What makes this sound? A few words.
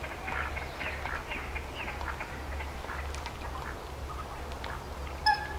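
waterbird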